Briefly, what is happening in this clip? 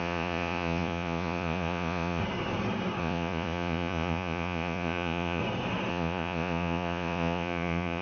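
Cessna 172's single piston engine and propeller running steadily, heard inside the cockpit, with air and wheel rush as the plane rolls down the runway after landing.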